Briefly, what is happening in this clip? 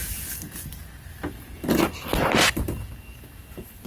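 Rustling and bumping of handling noise on a handheld recording device.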